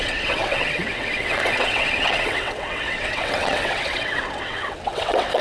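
A small hooked bass splashing at the water's surface as it is reeled in, over the steady whir of a spinning reel being cranked.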